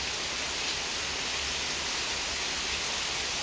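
Steady rain falling on leaves and wet pavement: an even hiss with the odd single drop standing out.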